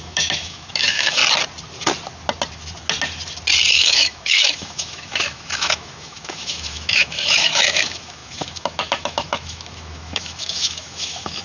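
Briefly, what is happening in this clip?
Steel bricklaying trowel scraping and spreading cement mortar, with runs of quick metal taps as bricks are knocked down into the mortar bed.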